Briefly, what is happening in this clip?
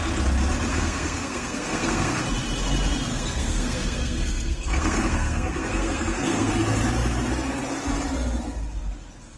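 Busy road traffic heard from a moving vehicle: engines of auto-rickshaws, buses and other vehicles running close by, with the noise of the ride.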